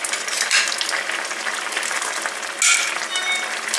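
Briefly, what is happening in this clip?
Sauce simmering in a stainless steel sauté pan with a quiet, steady sizzle as browned chicken pieces are put back in with metal tongs.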